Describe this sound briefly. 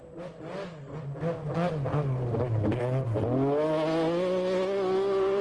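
MG Metro 6R4's naturally aspirated 3-litre V6 rally engine revving hard, its pitch climbing and dropping back again and again as it changes gear. It comes in three loud runs with quieter stretches between.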